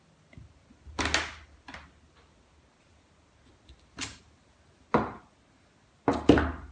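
A few short knocks and paper rustles as a wood-mounted rubber stamp is pressed onto card lying on scrap paper and lifted off; the loudest knock comes near the end.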